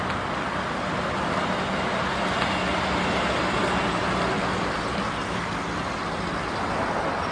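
Light van's engine running and tyres rolling as it drives slowly past towing a small trailer. The sound is loudest about two and a half to three and a half seconds in as the van goes by close.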